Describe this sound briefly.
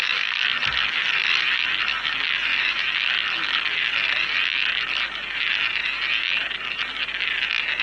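Roulette ball rolling around the ball track of a spinning wheel.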